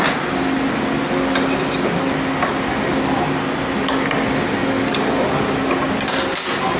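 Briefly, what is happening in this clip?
Scattered metal clinks and knocks from hydraulic pump parts being handled on a workbench and a pump compensator being set in a steel bench vise, over a steady low hum.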